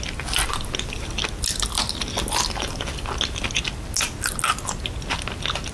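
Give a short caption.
Close-miked chewing and wet mouth sounds of someone eating sauce-smothered loaded fries with grilled onions, as in an ASMR eating recording. Many irregular sharp clicks and smacks run throughout.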